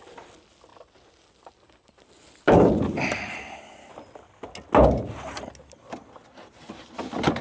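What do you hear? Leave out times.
Milwaukee cordless power driver running in two short bursts, each winding up to a steady whine, as it drives out trim screws.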